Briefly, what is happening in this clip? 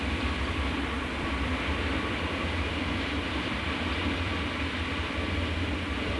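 Chicago & North Western Alco C628 diesel locomotives passing, their 16-cylinder engines giving a deep, steady rumble.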